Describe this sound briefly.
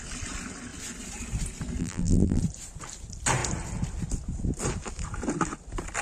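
Goats bleating now and then, with footsteps in snow and a plastic tub being handled.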